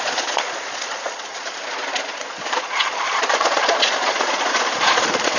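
A flock of Vouta pigeons flapping their wings as they come down out of the sky and land on a roof, with one sharp clap about half a second in.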